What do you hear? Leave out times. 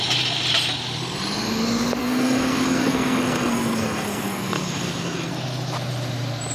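Diesel engine of an automated side-loader garbage truck idling, with clanks and clatter as its mechanical arm grabs, lifts and sets down plastic garbage carts, and a hiss of air brakes.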